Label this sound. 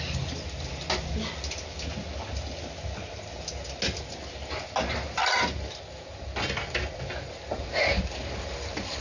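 pots and pans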